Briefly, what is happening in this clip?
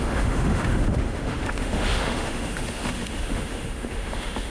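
Mountain bike riding fast along dirt forest singletrack: tyres rolling over earth and leaf litter, with clicks and rattles from the bike over bumps and wind buffeting the microphone.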